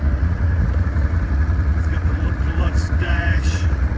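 Rotax 650cc V-twin engine of a 2016 Can-Am Outlander 650 ATV idling steadily and smoothly.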